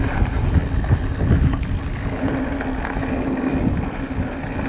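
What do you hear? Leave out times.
Wind buffeting a GoPro microphone as a mountain bike rolls steadily along a gravel path, its 29-inch knobby Maxxis tyres crunching over the grit, with many small rattles and knocks from the bumps.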